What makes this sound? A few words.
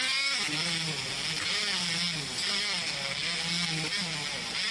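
rotary tool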